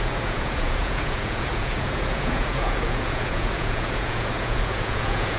Taipei, Taiwan - Thunderstorm
Traffic Noise, Sound of conversation among workers, Sony PCM D50, Binaural recordings